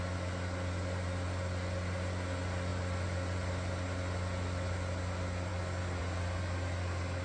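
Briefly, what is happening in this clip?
Blaw-Knox PF400-A asphalt paver's John Deere four-cylinder turbo diesel running steadily, a constant deep drone.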